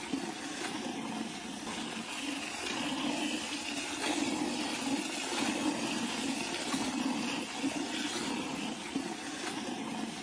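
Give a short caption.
Hand milking a cow: milk squirting from the teats in thin streams into a plastic bucket, over a steady hiss.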